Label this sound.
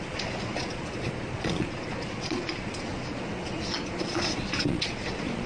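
fan parts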